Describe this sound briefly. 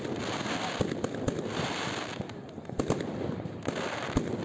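Fireworks display.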